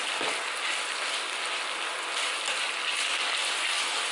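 Ground pork, sliced hotdogs and mushrooms sizzling in a nonstick frying pan as they are stirred with a spatula, a steady hiss with a few sharp clicks of the spatula against the pan.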